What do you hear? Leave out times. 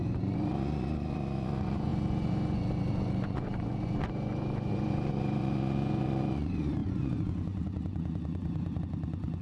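Indian Bobber motorcycle's V-twin engine running through a Vance & Hines 3-inch exhaust, heard from the rider's seat.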